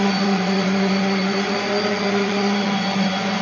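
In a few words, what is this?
orbital sander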